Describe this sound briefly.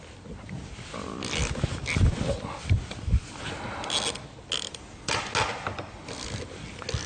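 Steel spanners working the nuts on a trailer coupling head's bolts as they are tightened.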